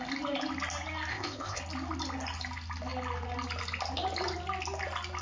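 Water running and splashing, a steady dense trickle, the water track of a nature soundscape. A low steady hum comes in about half a second in.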